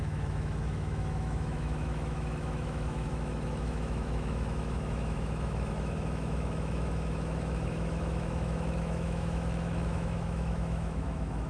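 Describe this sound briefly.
Old Chevrolet truck's engine and road noise heard inside the cab at highway speed, a steady loud drone as the truck speeds up from about 60 to 70 mph.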